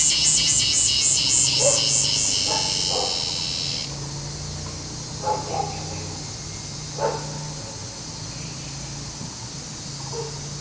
綠屋民宿, 桃米里 Puli Township - Hot weather
Hot weather, Cicadas sound, Bird calls, Dogs barking
Zoom H2n MS+XY
Nantou County, Taiwan, 10 June 2015